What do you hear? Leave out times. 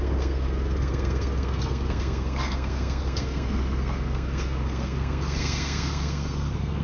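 Steady low drone of a motor scooter's engine and road noise while riding slowly, at about 20 km/h, with the Darjeeling Himalayan Railway toy train running alongside.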